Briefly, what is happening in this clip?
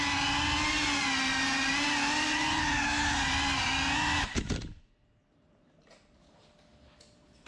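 Small indoor FPV quadcopter's brushless motors and propellers whining in flight, the pitch wavering slightly with the throttle.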